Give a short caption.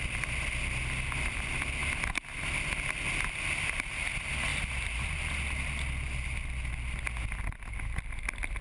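Motorcycle engine running on the move with wind rush over the camera, the engine note stepping up and down with the throttle through the curves.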